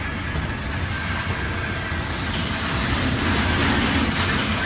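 Hurricane wind blowing hard: a steady, deep rumble with a hiss over it, growing a little louder about three and a half seconds in.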